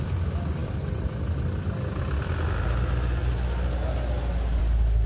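Force Traveller van's engine pulling away and driving past close by. Its low rumble builds, is loudest about four and a half seconds in, then falls off quickly as the van passes.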